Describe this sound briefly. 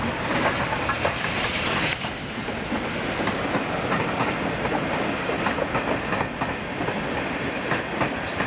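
Steam train of coaches running past, its wheels clattering over the rail joints.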